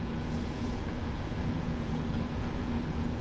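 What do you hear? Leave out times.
Ramen-shop room noise.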